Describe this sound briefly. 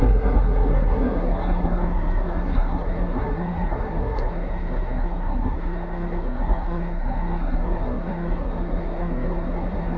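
Car driving over a rough, broken road surface, heard from inside the cabin.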